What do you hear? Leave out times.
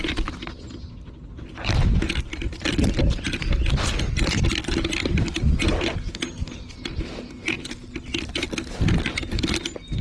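A Weimaraner's paws crunching and scattering loose gravel as it walks, a dense run of crackling steps.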